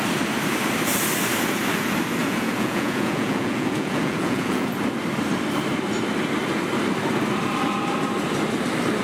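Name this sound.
subway train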